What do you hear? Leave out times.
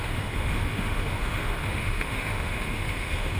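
Water washing steadily along a small sailing dinghy's hull, with a low rumble underneath.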